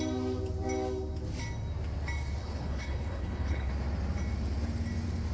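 CSX ES44DC diesel locomotive passing close by: its multi-note air horn sounds a chord that cuts off about one and a half seconds in, leaving the heavy low rumble of the engine and the wheels on the rails, with a few sharp clicks of wheels over the track.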